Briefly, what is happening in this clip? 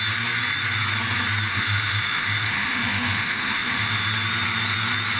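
Quadcopter's electric motors and propellers whining steadily right next to the onboard camera.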